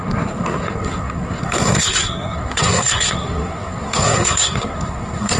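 Gas-powered ice auger's recoil pull-cord yanked four times, each pull a short whirring rasp about a second apart; the two-stroke engine does not catch.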